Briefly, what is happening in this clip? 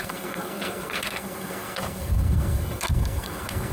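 Honeybees humming steadily around an open hive, under many small clicks and scrapes as wooden frames and pieces of comb are handled.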